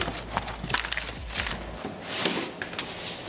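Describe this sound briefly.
Plastic stretch wrap crackling and tearing as a utility knife cuts open a wrapped cardboard box, with irregular knocks and scrapes as the box is handled.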